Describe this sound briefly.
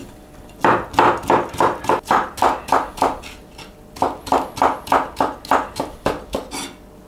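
Chinese cleaver chopping cucumber into thin strips on a wooden cutting board.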